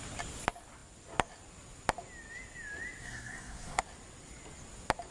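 Orangutan hammering nails into a wooden plank: five sharp, unevenly spaced knocks of a hammer on a nail.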